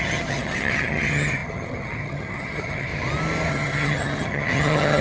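Radio-controlled drift cars running on the track: electric motors whining up and down in pitch with the throttle over a steady noisy background.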